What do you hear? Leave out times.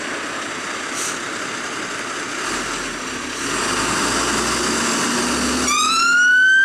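Fire engine leaving its station.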